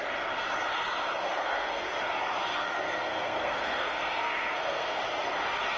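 Jet airliner engines at high power: a steady rushing jet noise with a faint whine, unchanging throughout.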